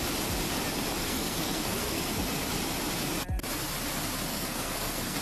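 Steady rush of a waterfall heard up close. It drops out for a split second about three and a half seconds in, where two clips are joined.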